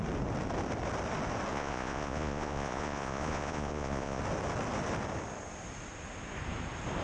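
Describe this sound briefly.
Freefall wind rushing hard over the camera's microphone.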